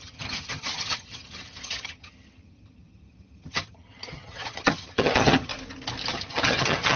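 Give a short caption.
Rummaging through boxes and drawers of small parts: irregular clattering and rattling of small hard objects.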